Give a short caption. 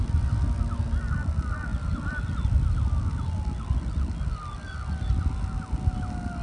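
Brushless electric motor and propeller of an RC Tiger Moth biplane humming overhead.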